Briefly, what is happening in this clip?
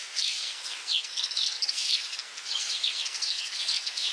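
Dense chorus of many small songbirds chirping without pause, the short high chirps overlapping each other.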